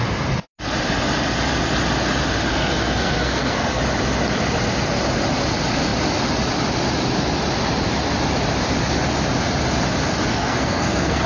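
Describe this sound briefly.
Steady rushing splash of pond fountain jets and an aerator spouting water onto the surface, with a low rumble underneath.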